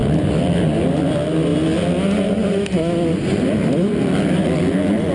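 Motocross dirt bike engine at race pace, its revs rising and falling through a corner, heard close up from a camera on the rider's helmet; the throttle comes off briefly about two and a half seconds in.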